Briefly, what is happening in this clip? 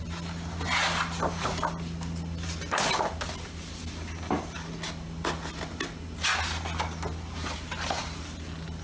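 Pages of an oversized book being turned and smoothed by hand: a series of short paper rustles and swishes.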